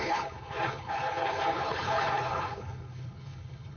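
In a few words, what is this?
train horn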